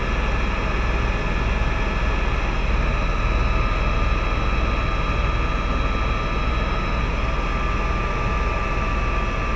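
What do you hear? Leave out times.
Tour helicopter in flight, heard from inside the cabin: the turbine engine and rotors make a steady, loud drone with a deep low-end rumble and several fixed whine tones.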